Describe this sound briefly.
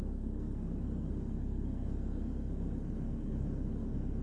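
Volvo EWR150E wheeled excavator's diesel engine and hydraulics running steadily under working load, heard from inside the cab.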